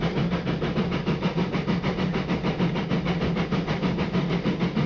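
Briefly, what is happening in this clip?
Narrow-gauge steam locomotive running along the line: a steady hiss and rumble of steam and wheels on rail, heard from the front of the engine.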